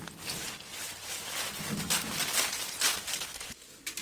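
Empty metal wheelbarrow pushed over a thick layer of dry fallen leaves: the leaves crunch and rustle under the wheel and footsteps, louder in the middle.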